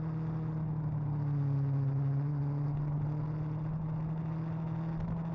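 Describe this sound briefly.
Suzuki GSX-R1000's inline-four engine running under way through corners, its pitch sagging and climbing with the throttle.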